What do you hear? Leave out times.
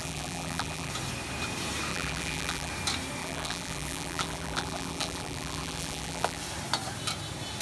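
Food stir-frying in a wok over a gas burner: a steady sizzle, with a long-handled metal utensil scraping and clinking against the wok in sharp, irregular strikes.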